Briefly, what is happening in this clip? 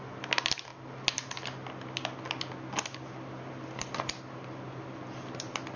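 A plastic water bottle crackling and crunching in irregular clusters of sharp clicks as a golden retriever chews on it.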